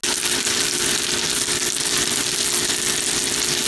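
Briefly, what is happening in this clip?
Breaded pork cutlets shallow-frying in oil in a pan, a steady sizzle.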